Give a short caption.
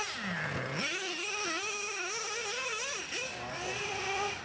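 Traxxas Revo radio-controlled monster truck's small nitro engine revving hard and backing off over and over, its pitch sweeping up and down, dropping low a few times.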